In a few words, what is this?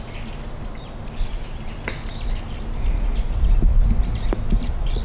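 golf club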